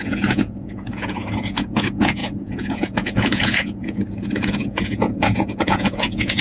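A thin metal tool scraping and picking at pressed eyeshadow pans in a plastic palette, the powder crumbling with irregular scratches and clicks. Near the end comes a fast run of clicks, about a dozen a second for roughly a second, then it stops.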